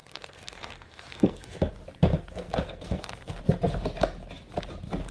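Plastic bag of cotton balls being handled on a table: light plastic crinkling with a scattering of soft knocks and thumps, most of them in the second half.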